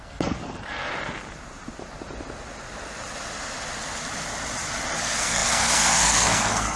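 One sharp firework bang about half a second in, then a car driving past on a wet road, its tyre hiss swelling and fading away.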